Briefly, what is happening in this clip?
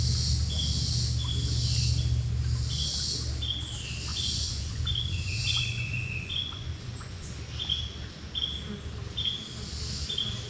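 Woodland ambience.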